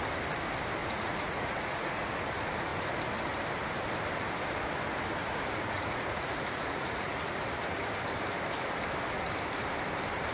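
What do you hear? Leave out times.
Steady heavy rain falling on trees and garden plants: a dense, even hiss without a break.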